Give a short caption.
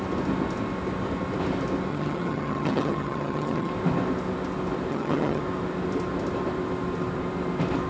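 Izuhakone Railway Sunzu Line electric train running along the track, heard from inside the front of the train.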